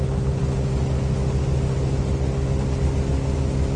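Belt-driven vintage threshing machine running steadily: a continuous mechanical hum with several steady tones over a low rumble.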